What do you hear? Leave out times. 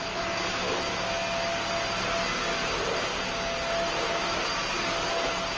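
Corded stick vacuum cleaner running steadily as it is pushed over a tiled floor, its motor a constant hiss with a thin steady whine over it.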